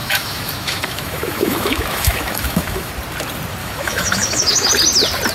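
Canoe being paddled, with soft paddle strokes in the water and a few sharp knocks, the loudest a little under three seconds in. Near the end a bird sings a quick run of short, high, falling chirps.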